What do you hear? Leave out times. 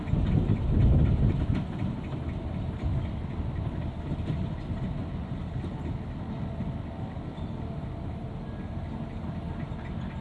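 Narrow-gauge peat train of loaded open wagons running along the track with a rapid clatter of wheels and couplings, a few heavier thumps among it, and a small diesel locomotive's engine running.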